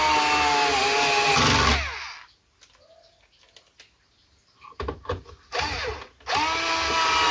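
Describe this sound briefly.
Cordless electric screwdriver driving screws.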